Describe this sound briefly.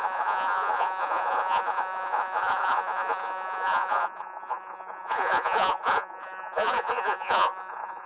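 CB radio receiver carrying a keyed-up transmission: a steady rush of narrow-band noise with faint, garbled voices buried under it.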